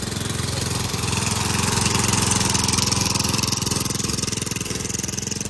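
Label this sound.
car engine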